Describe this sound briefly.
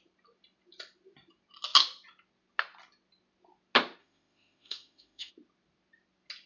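Close-up eating sounds.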